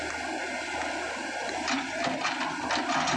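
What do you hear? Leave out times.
Tata Hitachi EX200 excavator's diesel engine running steadily.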